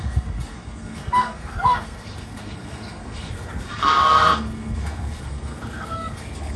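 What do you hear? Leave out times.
Chinese geese honking: short separate calls.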